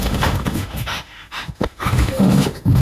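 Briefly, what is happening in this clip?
A worked-up pug making rough, excited play noises in irregular bursts as it plays with a slipper.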